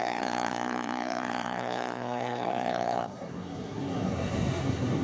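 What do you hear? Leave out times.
Junior dragster's single-cylinder engine at full throttle through a drag-strip pass, holding a nearly steady pitch as the car accelerates away.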